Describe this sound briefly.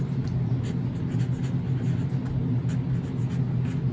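Pencil writing on paper on a clipboard: short, faint scratching strokes over a steady low hum.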